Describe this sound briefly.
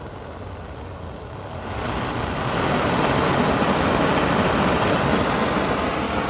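Small canister camping stove's gas burner.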